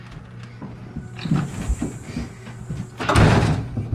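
Front door and storm door being handled as someone comes in: scattered knocks and bumps, then one loud bang about three and a half seconds in.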